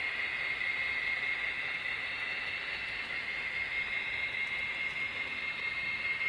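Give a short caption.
Model train running past on layout track: a steady high whine over a hissing rolling rattle from the locomotive and cars, swelling slightly as the train passes.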